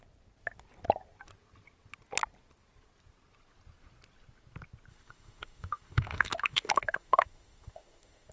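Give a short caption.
Underwater sound picked up by a GoPro in its waterproof housing: irregular clicks and knocks with muffled water sloshing, busier in a few short clusters.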